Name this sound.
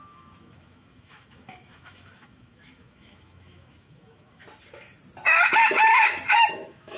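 rooster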